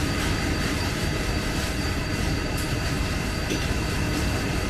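Steady background drone, like a fan or machine running, with a few faint high whining tones over it. A short sharp click comes just after the start.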